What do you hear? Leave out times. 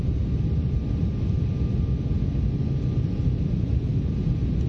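Cabin noise inside an Embraer E190 airliner climbing out after takeoff: the steady low rumble of its GE CF34 turbofan engines and the airflow.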